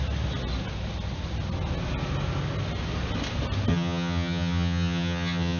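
A steady low mechanical drone, with a few faint clinks of a utensil against the wok.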